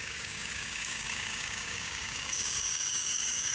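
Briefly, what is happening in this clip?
Rechargeable electric foot callus remover running, its small motor whining high as the spinning abrasive roller grinds dead skin off a heel, louder and pulsing in stretches as it is pressed and stroked.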